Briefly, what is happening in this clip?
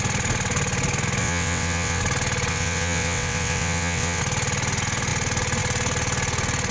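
Pumpboat engine running steadily while the boat is under way.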